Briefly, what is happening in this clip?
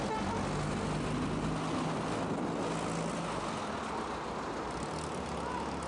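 Road traffic on a busy city avenue: cars passing one after another, their sound swelling and fading.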